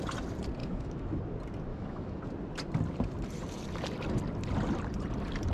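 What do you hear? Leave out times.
Wind and water noise on a small open boat, a steady low rush, broken by a few short sharp knocks or splashes.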